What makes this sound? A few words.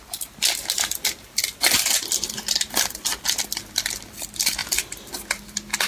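card pack wrapper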